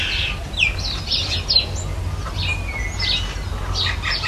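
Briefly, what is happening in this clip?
Outdoor birdsong chorus: several birds singing at once, with many quick, high chirps and trills overlapping and some lower gliding calls among them.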